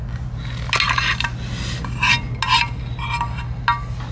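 A metal spoon scraping and clinking against a pan, about half a dozen short strokes, as cooked vegetables are scraped out of it onto the food, over a steady low hum.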